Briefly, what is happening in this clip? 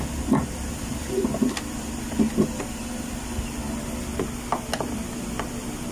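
Screwdriver and hands clicking and tapping on the plastic back cover of a Sony LED TV as its screws are taken out.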